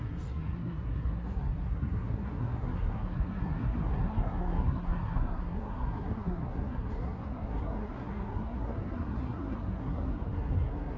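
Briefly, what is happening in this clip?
Steady city-street traffic noise from cars passing on the road beside the sidewalk.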